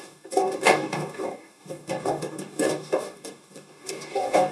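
SATA drive backplane circuit board being slid up out of a sheet-metal drive cage: a string of irregular short clicks and scrapes of board edges and plastic against the steel, over a faint steady low hum.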